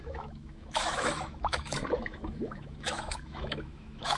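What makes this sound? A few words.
boat engine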